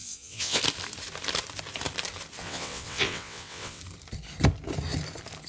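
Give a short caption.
Bars of reformed purple gym chalk being crushed and crumbled by hand into a tub of chalk powder: dense crunching and crackling, broken by a few brief pauses.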